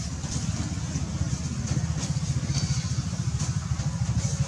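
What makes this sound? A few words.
engine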